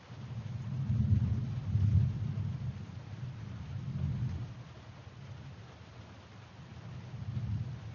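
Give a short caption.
Steady heavy rain hissing throughout.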